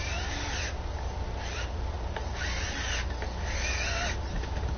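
Electric motor and gears of a small RC crawler truck whining in about four short bursts as the throttle is blipped, the pitch rising and falling within each burst.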